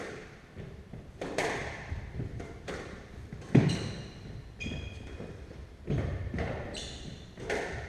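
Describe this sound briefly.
A squash rally.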